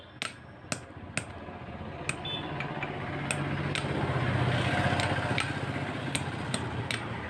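Steel hammer tapping the end of a steel engine shaft to drive a small gear onto it: short, sharp metal-on-metal taps about every half second, over a background rush that swells in the middle.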